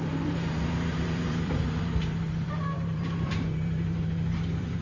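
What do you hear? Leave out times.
Automated side-loader garbage truck running at steady revs as its hydraulic arm lifts and empties a wheeled bin, a low even engine hum with a few clanks.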